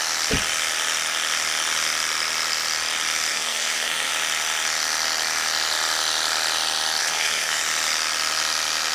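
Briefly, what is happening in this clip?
Worx Hydroshot Nitro brushless cordless pressure washer running steadily, its pump motor humming under the hiss of snow foam spraying from a foam cannon.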